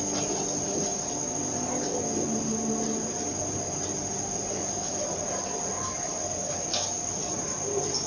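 Crickets chirping in a steady, unbroken high trill.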